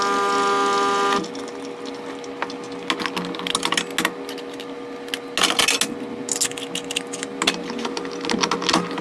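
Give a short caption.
Scattered clicks and knocks as a BlitzWolf BW-CMM2 espresso machine is handled and its portafilter is fitted.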